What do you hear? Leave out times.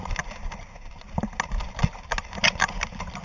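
Camera harnessed to a dog running through tall dry grass: stalks brushing and scraping against the camera, with many irregular knocks and thumps from the dog's stride jostling the mount, and a low rumble of handling noise.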